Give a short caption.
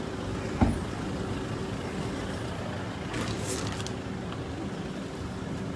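SUV engines idling with a steady hum.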